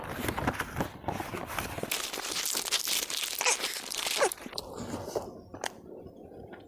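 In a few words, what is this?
chewing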